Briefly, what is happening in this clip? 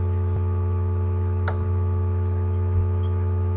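A few computer mouse clicks over a steady low hum.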